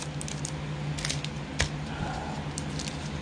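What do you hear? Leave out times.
Scattered light clicks and crinkles of foil Wilds of Eldraine set booster packs being picked up and handled, over a steady low hum.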